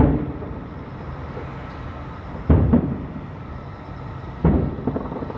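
Distant aerial firework shells bursting: five booms, some coming in quick pairs a quarter-second apart, each trailing off in a rumble.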